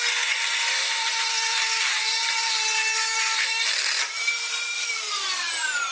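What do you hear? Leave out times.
Handheld high-speed rotary tool grinding on a metal engine mount: a steady high whine with scraping from the bit.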